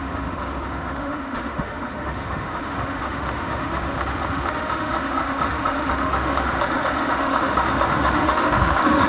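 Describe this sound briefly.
Heavy truck engines running as trucks move slowly past.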